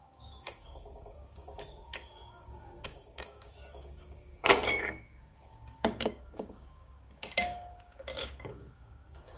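Light metallic clicks and clinks from a screwdriver and hand-turned parts working on an industrial single-needle sewing machine's needle clamp and rotary hook. The sharpest clinks come about four and a half, six, seven and a half and eight and a half seconds in.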